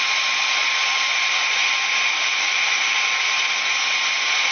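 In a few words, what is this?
hair dryer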